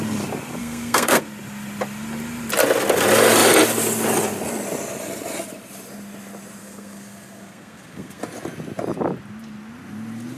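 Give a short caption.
A pickup truck with a snow plow runs its engine, its pitch rising and falling as it backs up and pulls forward. A few sharp knocks and two louder rushing bursts of noise come as it clears snow.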